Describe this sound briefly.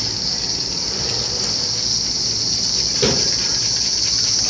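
A steady high-pitched insect drone that swells gradually louder.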